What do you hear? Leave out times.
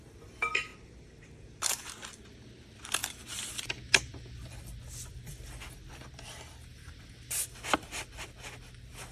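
Hand-assembly of a metal-framed table: steel bars knocked and scraped against the table's panel and bolts turned with an Allen key, making scattered small clicks and scrapes.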